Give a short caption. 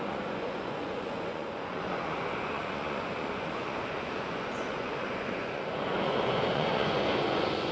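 Business jet engines during landing.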